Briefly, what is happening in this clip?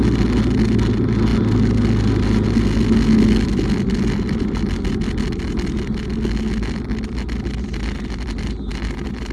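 Bumoto Regnum motorcycle being ridden.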